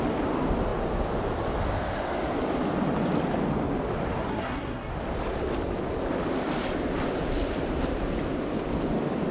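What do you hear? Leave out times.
Ocean surf washing up on a sandy beach, with wind buffeting the microphone. A steady rush of noise that swells and eases.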